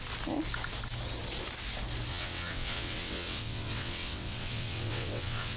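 German shorthaired pointer puppies moving about in long grass: steady rustling and light pattering, with one short low call about half a second in.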